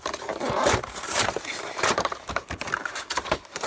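Plastic shrink-wrap and cardboard packaging of a Pokémon trading card box being torn and crinkled open by hand, in an irregular run of rustles and rips.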